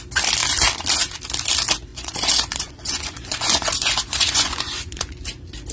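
Foil wrapper of a 2022 Optic football trading-card pack being torn open and crinkled by gloved hands: a run of sharp crackling rips and crumples, thinning to a few scattered ticks near the end as the cards come free.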